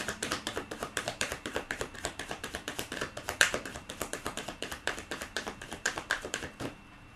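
A deck of tarot cards being shuffled by hand: a rapid run of soft card slaps and flicks that stops about six and a half seconds in.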